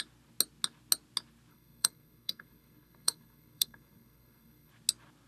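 Computer mouse button clicking: about a dozen short, sharp clicks at an irregular pace as handwriting strokes are drawn with the mouse.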